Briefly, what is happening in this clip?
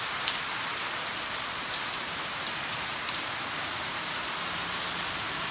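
Heavy rain falling steadily on garden foliage and lawn: an even hiss with scattered taps of drops.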